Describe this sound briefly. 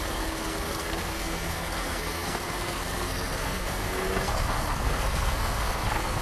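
Heavy rain and runoff water rushing into a street storm drain, a steady loud hiss that changes abruptly at cuts between shots. Later, rain falling on puddles.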